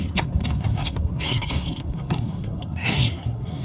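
Clicks, clinks and scrapes of things being handled, repeated throughout, over a steady low rumble.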